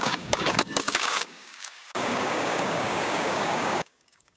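Rustling and knocking of handled fabric close to the microphone for about two seconds. Then the steady rush of river water over rapids, which cuts off suddenly about three and a half seconds in.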